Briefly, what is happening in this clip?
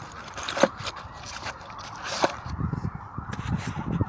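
Fabric tool bag being handled in a motorcycle's under-seat tray: irregular rustling, clicks and knocks.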